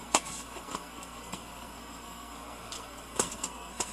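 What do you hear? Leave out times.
A cardboard shipping box being opened by hand: scattered scrapes and clicks of the tape and cardboard being worked.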